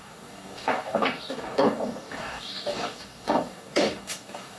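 Several irregular wooden knocks and scrapes as pivot pins are pressed by hand into the cutouts of a wooden shelf frame.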